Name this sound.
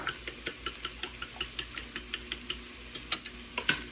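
frying eggs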